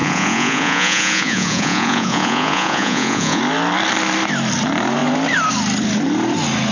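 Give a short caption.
Mega truck engines revving hard on a dirt race course, the pitch sweeping up and down again and again as the throttle is worked.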